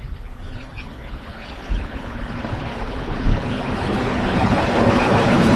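A motor vehicle's engine and road noise growing steadily louder as it approaches.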